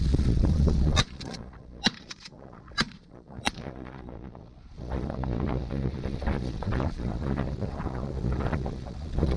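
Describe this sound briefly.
Geese honking and ducks quacking, over a steady rush of wind on the microphone.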